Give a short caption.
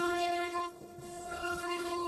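CNC router spindle whining at a steady high pitch as its bit carves a relief pattern into a wooden board. The whine fades and comes back several times.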